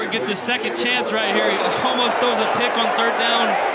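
College football TV broadcast playing at low volume: an announcer's voice over stadium crowd noise, with several short, sharp taps or clicks scattered through it.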